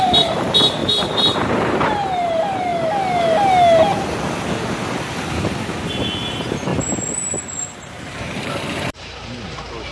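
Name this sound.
police siren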